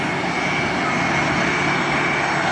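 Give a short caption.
Jet airliner engines whining as a twin-engine widebody passes low overhead on approach.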